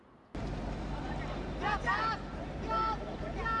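Dead silence for about half a second, then open-air sound from a football pitch cuts in: a steady background hiss with a low hum, and faint shouts from players calling to each other, about three calls near the middle and end.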